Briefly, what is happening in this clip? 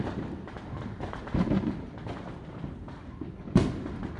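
Consumer fireworks and firecrackers going off at irregular intervals, a mix of bangs and pops.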